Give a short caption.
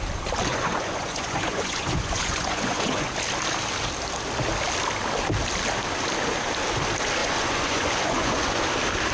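River water rushing through riffles around a kayak's hull, with water splashing against the bow.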